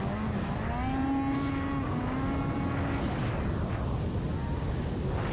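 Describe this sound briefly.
Ski-Doo race snowmobile's two-stroke engine revving up and dropping back again and again under throttle, over a steady rush of track and wind noise.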